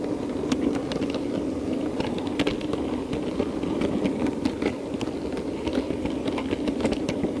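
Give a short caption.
Model DMU running along the layout track: a steady mechanical hum.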